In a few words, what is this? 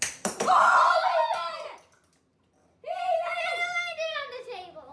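hockey stick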